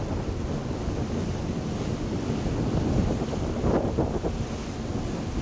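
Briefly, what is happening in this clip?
Wind buffeting the microphone in irregular gusts over a steady rushing noise of open water.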